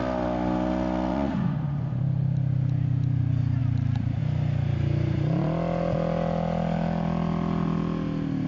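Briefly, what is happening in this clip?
2014 Polaris RZR 1000 side-by-side's parallel-twin engine revving hard.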